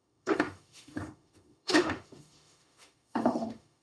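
Tools and parts handled and set down on a wooden workbench: four sharp clunks and clatters at uneven intervals, the loudest about two seconds in.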